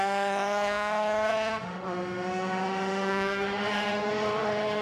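Small hatchback race cars' engines at high revs through a corner. The pitch climbs steadily, dips along with the loudness about two seconds in, then climbs again.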